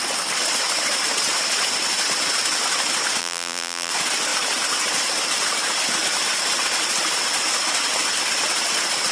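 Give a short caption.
Steady rushing of running water, even and unbroken, with a continuous high-pitched buzz held over it.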